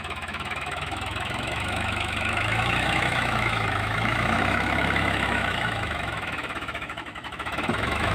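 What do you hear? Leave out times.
Swaraj 744 XT tractor's three-cylinder diesel engine running under load while driving through loose sand.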